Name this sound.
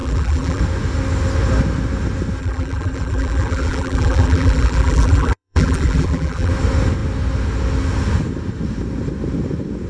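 diesel locomotive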